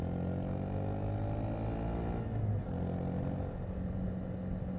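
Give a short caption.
Honda Monkey's small single-cylinder four-stroke engine pulling away and accelerating up through the gears, its pitch rising in several steps with short breaks at each shift.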